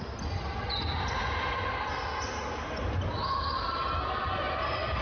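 Basketball game in a large echoing gym: basketballs thumping on the hardwood floor over and over, short sneaker squeaks, and a din of distant voices.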